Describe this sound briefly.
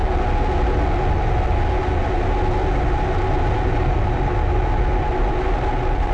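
Starhopper's single Raptor rocket engine firing steadily in flight, a continuous rumble with a steady low drone and no breaks.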